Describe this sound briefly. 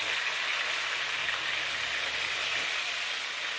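Chopped red chilies and garlic frying in oil in a wok: a steady sizzle, the first step of a garlic-chili sambal.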